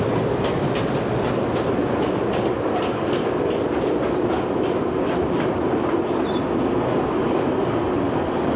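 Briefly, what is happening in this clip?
Kurobe Gorge Railway trolley train running along the track, a steady rumble of wheels on rail with clickety-clack over the rail joints.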